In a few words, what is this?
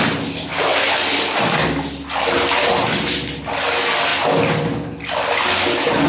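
water splashing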